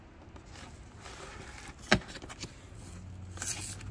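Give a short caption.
USPS Priority Mail cardboard boxes being handled and torn open: scattered scrapes and knocks of cardboard, with a few longer stretches of cardboard and tape tearing.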